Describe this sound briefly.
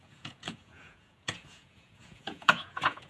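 Irregular light clicks and taps of a screwdriver and wire ends against a plastic ceiling rose while the neutral wires are looped together.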